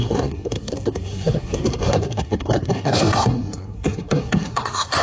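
Rummaging in a refrigerator's vegetable drawer: plastic produce bags rustling, with many short knocks and clicks of the drawer and produce being handled. The rustling is loudest a little after three seconds in and again near the end.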